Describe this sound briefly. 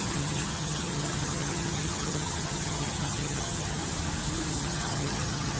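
Steam tank locomotive running along the line, heard from the engine itself: a steady rushing noise of the moving train and air over a low steady hum, with no separate exhaust beats standing out.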